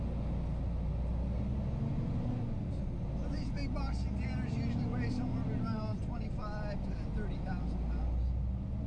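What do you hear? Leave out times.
Truck's diesel engine running steadily as a low rumble, heard from inside the cab.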